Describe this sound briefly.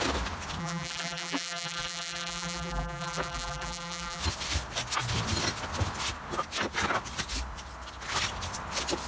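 Handling noise of steel vise parts and tools on a wooden workbench.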